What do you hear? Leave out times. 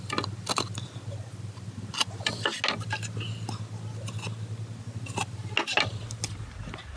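Rough pallet-wood boards and a metal caliper being handled: irregular clicks, knocks and clinks, with a few sharper louder knocks.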